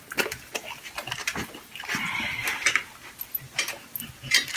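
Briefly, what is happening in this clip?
Two dogs, an Australian cattle dog and a pit bull, eating rice off a metal spoon: irregular sharp clicks, with eating noises in between.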